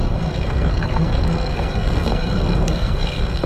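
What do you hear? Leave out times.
Riding noise of a road bicycle: wind rushing over the handlebar-mounted camera's microphone along with tyres rolling on asphalt, with scattered sharp clicks.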